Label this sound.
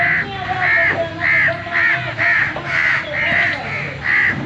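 crow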